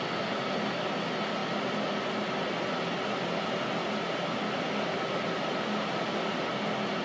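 Steady hum and hiss of a subway car's interior, its ventilation and onboard equipment running evenly with a few faint constant tones.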